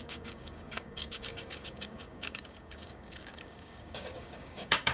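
Small trauma shears snipping through a sheet of Ursa Tape fabric adhesive, a quick run of short crisp snips over the first three seconds, faint. A louder tap comes near the end.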